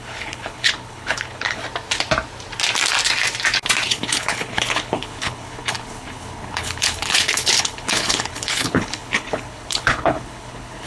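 Plastic ration pouches of beef jerky crinkling and crackling as they are handled and torn open, in irregular bursts, with a pause about halfway through.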